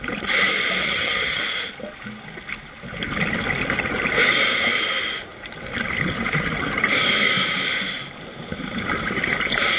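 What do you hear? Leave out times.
Scuba diver breathing through a regulator underwater.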